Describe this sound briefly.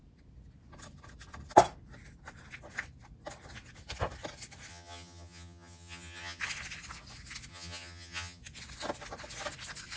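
Crisp roasted seaweed sheet crinkling and rustling as hands fold it around sandwich fillings, with scattered light taps and rubs on a paper placemat.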